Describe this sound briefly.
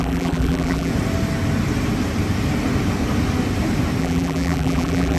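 Steady low rumbling noise at an even level, with no distinct events.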